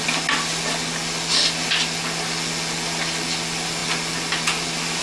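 Steady low machine hum, with a few faint taps and rustles in the first two seconds as a plastic protractor template is moved on paper.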